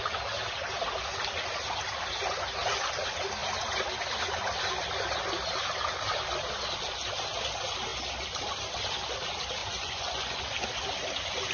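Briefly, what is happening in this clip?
Water trickling and running steadily in a small concrete irrigation channel, an even hiss that does not change.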